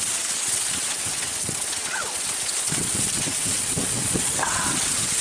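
Strong gusting wind rushing through the trees and sweeping dry fallen autumn leaves, a steady loud rustling hiss.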